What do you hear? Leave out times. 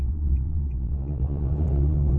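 Infiniti G37 sedan's VQ V6 engine and road noise heard from inside the cabin while driving: a steady low rumble.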